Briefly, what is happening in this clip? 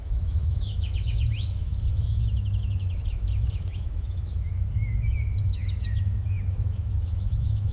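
Small birds singing in quick runs of repeated chirps and trills, over a steady low rumble.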